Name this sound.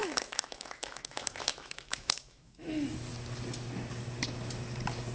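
audience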